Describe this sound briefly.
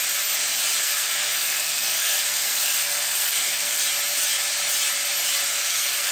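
Electric angle grinder with an abrasive disc running steadily with a high whine while grinding down a wooden spoon blank, the hiss of the disc on the wood over the motor.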